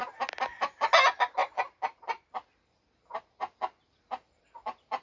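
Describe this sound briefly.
Yellow pumpkin Kelso game chickens clucking.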